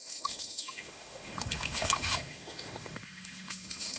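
Hot-spring water trickling and dripping, with many small irregular splashes.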